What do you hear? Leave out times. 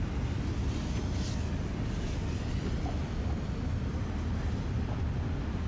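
Double-stack container freight train rolling past, a steady low rumble.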